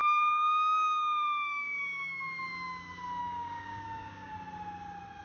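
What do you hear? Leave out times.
Fire engine siren: a few quick rising chirps.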